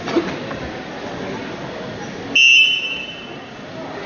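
A referee's whistle blown once, a short shrill blast of about half a second most of the way through, restarting the wrestling bout. Shortly before, near the start, there is a brief thump, over the low hum of the arena.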